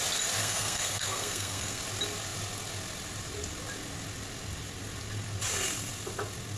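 Saffron-soaked milk poured into hot oil and vegetables in an aluminium kadai, sizzling loudly at first and dying down over a few seconds. A single click about half a second in, and a second short burst of sizzling near the end as more liquid goes in.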